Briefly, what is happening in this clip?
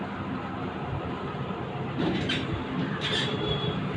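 Handling noise: a few scattered soft knocks and scrapes of hands working cables and plastic equipment, over a steady background rumble and hiss.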